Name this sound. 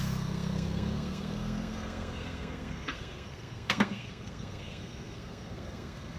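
scooter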